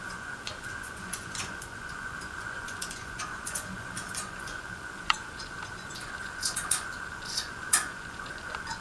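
Irregular light clicks and taps of hand work fitting a ceiling fan's mounting bracket and its screws, the sharpest about 7.5 seconds in, over a faint steady high hum.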